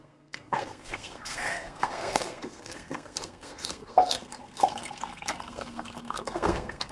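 Wet mouth sounds of a person eating boiled pork and lettuce by hand: chewing and lip-smacking, with many short wet clicks.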